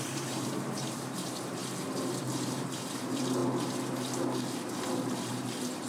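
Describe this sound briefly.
Water spraying from a garden hose nozzle onto potted plants and the concrete floor, a steady hiss and patter, with a low steady hum underneath.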